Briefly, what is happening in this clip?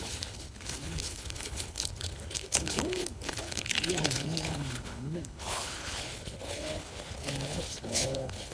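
Plastic mulch film crinkling and crackling as hands dig into planting holes cut in it and press soil around watermelon seedlings, with scattered small clicks and scrapes of soil.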